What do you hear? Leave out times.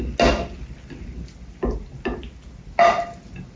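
A cooking utensil clinking and knocking against a pan or dish: six sharp strikes, each with a short ring, at uneven intervals.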